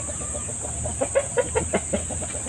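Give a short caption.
Rooster clucking.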